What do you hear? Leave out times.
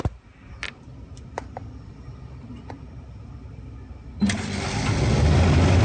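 Compact Carrier air-conditioner condenser starting up: after a few sharp clicks.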